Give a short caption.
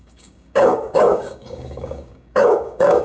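Bulldog barking at a pet gate: six short barks in three quick pairs.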